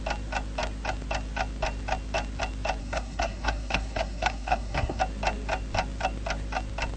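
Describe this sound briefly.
Clock ticking in a fast, steady rhythm, gradually growing louder, over a faint low hum.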